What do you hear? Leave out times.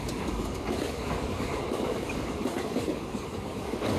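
A train rolling past on the track, its wheels clattering steadily over the rail joints.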